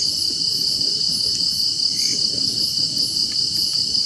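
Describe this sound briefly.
Crickets trilling steadily at a high pitch.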